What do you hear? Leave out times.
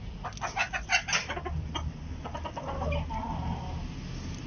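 Mixed local-breed and Fayoumi chickens clucking.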